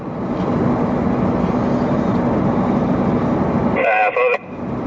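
Steady background noise with a faint low hum, broken about four seconds in by a brief half-second burst of a voice over a railroad two-way radio that cuts off abruptly.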